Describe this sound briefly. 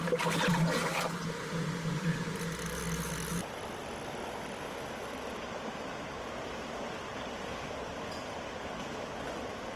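Fast-flowing river water rushing over stones, a steady hiss.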